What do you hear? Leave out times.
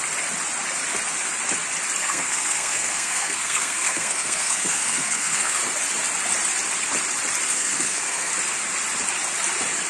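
Rainwater running steadily down a stone drainage gutter beside a cobbled lane: a continuous, even rush of flowing water.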